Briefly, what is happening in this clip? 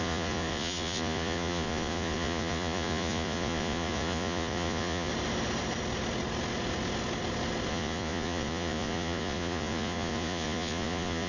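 Steady drone of running machinery in a ship's engine room.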